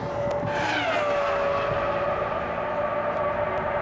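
Formula One car's V10 engine at high revs, its pitch falling sharply about a second in and then holding a steady high note.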